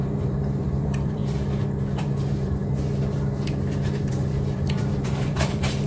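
A steady machine hum with a low rumble under it, with faint scattered clicks and taps over it.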